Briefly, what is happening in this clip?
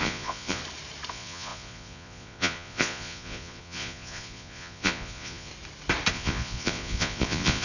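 Apple tree branches shaken with a long picking pole, wild apples dropping through the leaves and thudding onto a plastic tarp.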